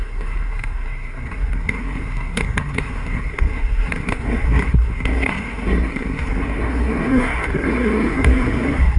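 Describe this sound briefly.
KTM enduro motorcycle engine revving up and down over and over as the bike is ridden off-road, with scattered sharp knocks from the rough trail.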